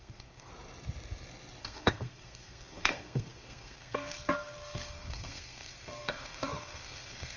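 Diced pancetta frying in olive oil in an enamelled cast-iron pot, a steady light sizzle. A few sharp clicks and short ringing clinks sound over it in the middle of the stretch.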